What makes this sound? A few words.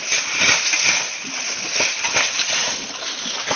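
water splashing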